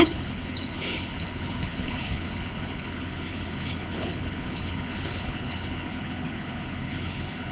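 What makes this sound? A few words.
dog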